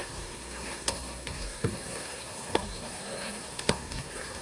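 Sliced zucchini and minced garlic sizzling in a stainless steel pot as they are stirred with a plastic spoon, which knocks against the side of the pot four times, about once a second.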